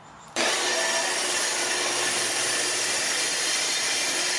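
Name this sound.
track saw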